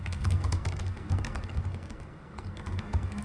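Typing on a computer keyboard: a quick, irregular run of key clicks.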